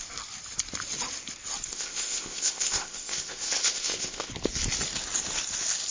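An adult dog and a puppy wrestling in dry grass: irregular scuffling, paw thumps and rustling, with a sharp knock about one and a half seconds in.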